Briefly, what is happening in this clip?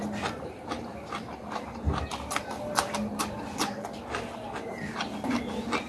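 Close-miked eating sounds of a person chewing curried meat and rice: wet mouth clicks and lip smacks coming thick and irregular.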